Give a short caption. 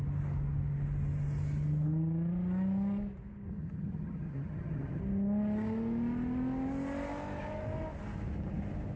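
2004 Infiniti G35 Coupe's 3.5-litre V6, fitted with an aftermarket throttle body and exhaust, heard from inside the cabin under hard acceleration.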